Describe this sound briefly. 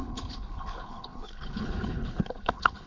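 Water sloshing and splashing close to the camera, with scattered small clicks and knocks.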